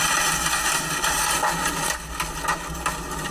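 Heavy rain and wind-driven debris pelting a moving car, heard from inside the cabin as the car drives through the hook echo of a tornadic supercell: a steady rush of rain, wind and road noise with irregular sharp hits on the body and glass. It cuts off just before the end.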